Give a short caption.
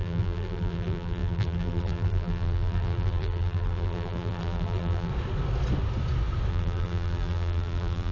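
Road traffic and the rush of air while riding a road bike along a city street: a steady low rumble.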